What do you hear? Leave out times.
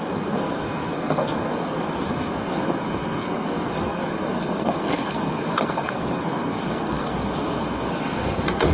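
Steady, high, slightly pulsing drone of insects singing in the riverside trees, over a soft even hiss.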